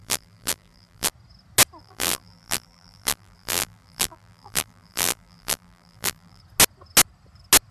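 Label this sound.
cricket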